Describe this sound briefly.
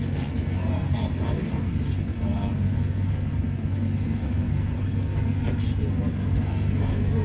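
Road and engine noise inside a moving car's cabin: a steady low rumble.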